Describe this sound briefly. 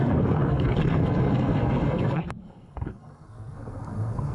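Underwater sound through a diving camera.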